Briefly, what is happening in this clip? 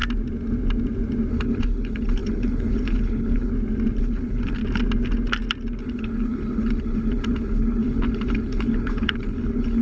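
Scooter's motor running steadily while riding at cruising speed, with wind and road rumble and many light rattling clicks throughout.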